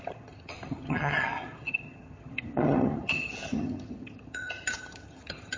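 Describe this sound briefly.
Metal spoons clinking against ceramic bowls and plates and glasses being set down on a table while two people eat: many short, sharp clinks, some ringing briefly, with a few louder, longer eating noises mixed in.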